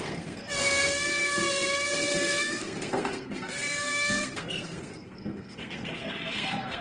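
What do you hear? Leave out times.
Freight train rolling past with a thin, steady high-pitched squeal of wheel flanges on the rail.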